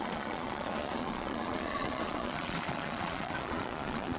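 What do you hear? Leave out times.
Water gushing from a tube-well's outlet pipe and splashing over green mangoes held under the stream to wash them.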